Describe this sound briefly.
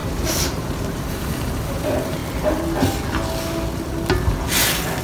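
Wooden spatula stirring and scraping wet fried noodles around a stainless steel wok as the sauce simmers and sizzles.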